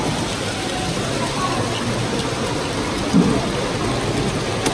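Model trains running on the layout's track: a steady rolling hiss, with a low thump about three seconds in and a sharp click near the end.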